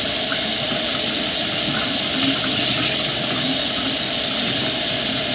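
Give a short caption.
Kitchen sink faucet running steadily, its stream splashing into the sink and over hands and dreadlocks held under it.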